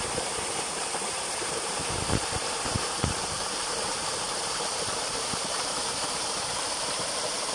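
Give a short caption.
Small waterfall pouring over rock into a pool: a steady rush of falling, splashing water.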